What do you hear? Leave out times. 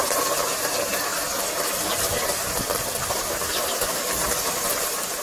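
Metal ladle stirring and scooping fish soup in an aluminium pot.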